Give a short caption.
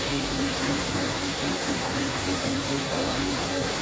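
Propeller-driven FPV aircraft's motor and propeller droning at a steady, constant speed, loud and close as if heard on board.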